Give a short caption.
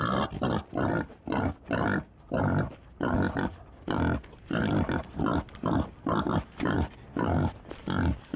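Animal calls from two different animals. First comes a run of fast, pulsing pitched calls.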